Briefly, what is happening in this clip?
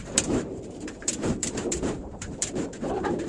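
Steel trowel working sand-cement mortar against a metal mortar pan and the ceiling: many sharp, irregular clicks and scrapes, over a lower sound that comes and goes.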